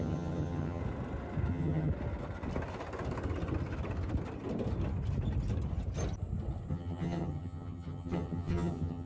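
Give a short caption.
Diesel farm tractors running and driving on a dirt track with their steel trolleys, the engines going steadily and scattered knocks and clanks from the trolleys.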